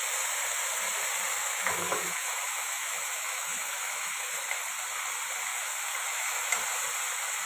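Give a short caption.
Garlic, green and dried red chilies and curry leaves sizzling in hot oil in a nonstick frying pan, with scattered clicks of a metal spoon stirring against the pan.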